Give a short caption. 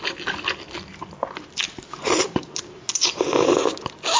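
Close-miked slurping of instant ramen noodles: several long, hissy slurps, with wet chewing and small mouth clicks between them.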